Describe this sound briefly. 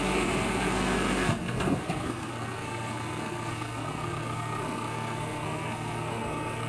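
LiuGong 766 loader backhoe's 100 hp Perkins diesel running and revving as the machine works.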